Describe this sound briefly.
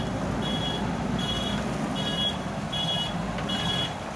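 JCB 3DX backhoe loader's diesel engine running under load.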